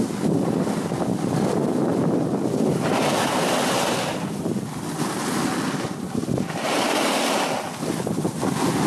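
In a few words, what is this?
skiing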